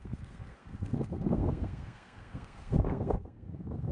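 Strong wind gusting over the microphone in a blowing snowstorm, coming in uneven swells with loud gusts about a second in and again about three seconds in.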